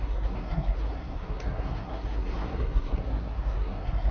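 A car driving: a steady low engine and road rumble.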